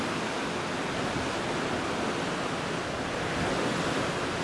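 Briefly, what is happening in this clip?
Steady rushing of sea waves, with some wind.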